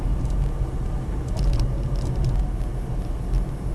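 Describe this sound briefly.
Steady low rumble of a car's engine and tyres heard from inside the cabin as the car gathers speed.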